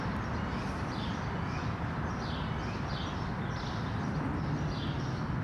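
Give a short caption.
Outdoor ambience: small birds chirping in a quick repeating pattern over a steady low rumble of distant traffic.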